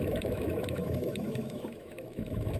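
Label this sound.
underwater water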